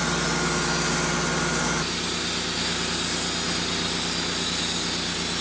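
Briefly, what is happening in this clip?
Wood-Mizer LT35 portable band sawmill running, its band blade cutting through an American chestnut log with a steady high whine over the engine.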